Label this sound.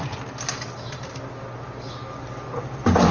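plant repotting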